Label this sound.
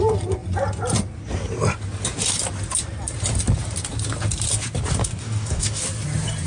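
dog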